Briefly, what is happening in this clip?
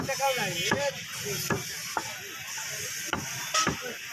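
Heavy butcher's knife chopping beef on a wooden log chopping block.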